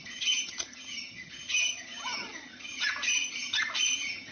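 A grey francolin and a chicken fighting: wings flapping in a scuffle at the start. Short, harsh, high-pitched bird calls come in about half a dozen bursts throughout.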